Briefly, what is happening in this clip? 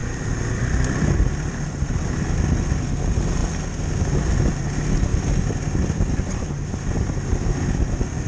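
Snowmobile running along a trail at riding speed, a steady engine drone whose pitch shifts up and down a few times with the throttle.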